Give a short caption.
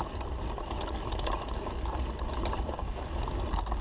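Mountain bike riding over a rough dirt forest track, picked up by a camera mounted on the bike: a steady low rumble of wind buffeting the microphone, with a running rattle and frequent small knocks from the bike and tyres over the bumpy ground.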